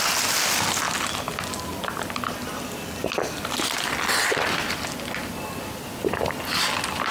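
Mouth sounds of someone sipping and swallowing iced Thai tea, with scattered light clicks and a few short rustling bursts.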